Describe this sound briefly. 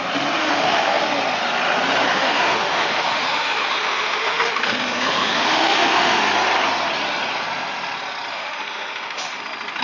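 Engine of a mud-caked off-road 4x4 competition vehicle revving up and down again and again as it crawls through deep mud.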